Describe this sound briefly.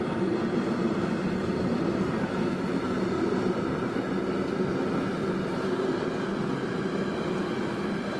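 Long intermodal freight train of pocket wagons carrying lorry trailers rolling steadily past on the station track. The wheels on the rails make an even, unbroken noise with a few steady tones running through it.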